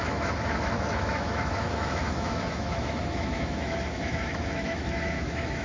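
Wirtgen W 100 H cold milling machine running steadily as it mills asphalt. Its diesel engine and cutting drum make a continuous low rumble with a steady whine on top.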